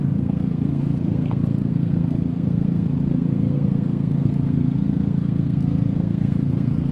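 Steady low hum of a running engine, unchanging throughout.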